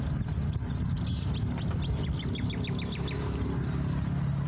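A small bird chirping a fast run of high notes, about seven a second, in the middle, over an engine running steadily with a constant low hum.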